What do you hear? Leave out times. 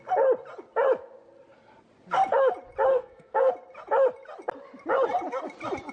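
Hunting hounds barking over and over at a mountain lion treed above them: the steady tree bark that tells the hunters the cat is treed.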